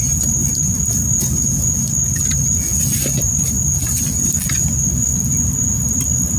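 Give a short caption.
Wood campfire burning, with scattered sharp crackles and pops over a low rumble. A steady high-pitched drone of night insects runs underneath.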